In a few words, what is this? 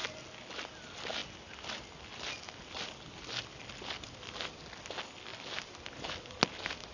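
footsteps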